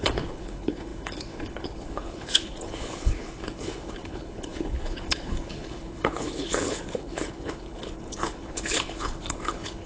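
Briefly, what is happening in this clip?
Close-miked chewing and biting of crispy fried chicken and shredded green onion, with irregular crunches and mouth clicks scattered throughout. A faint steady hum sits underneath.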